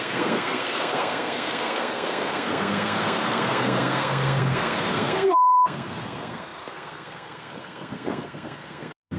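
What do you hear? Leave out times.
Off-road 4x4 engines running under load through muddy ruts and puddles, across a series of cut-together clips.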